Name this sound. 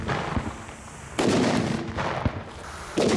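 firecracker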